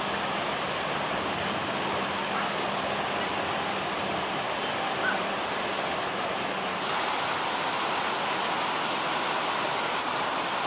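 Steady rush of flowing water, like a small stream or water running over a weir, with a faint short blip about five and a half seconds in and a slight change in the rush about halfway through.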